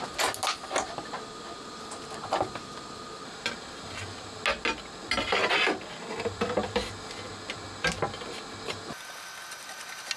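Clicks and knocks of audio cables being pulled from a preamp's rear sockets and its metal top cover being set down and fitted onto the chassis, with a denser clatter about five and a half seconds in.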